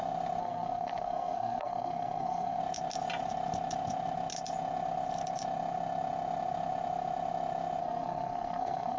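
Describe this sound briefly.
Steady, even machine hum with a few sharp small clicks scattered through it, from a hand-engraving bench as a graver works a nickel.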